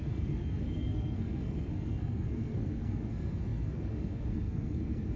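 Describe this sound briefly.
Steady low rumble inside a Boeing 777-300ER's cabin beside the wing during descent on approach: the GE90-115B engine and the rushing airflow.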